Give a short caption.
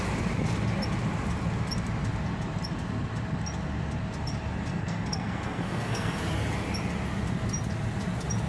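Road traffic heard from a moving pedicab: a steady heavy low rumble of rolling and road noise.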